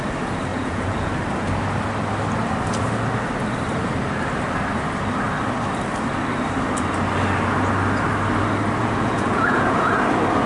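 Steady outdoor suburban background noise with a low hum of distant traffic, and three short bird chirps about nine and a half seconds in.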